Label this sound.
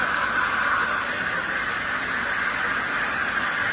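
street traffic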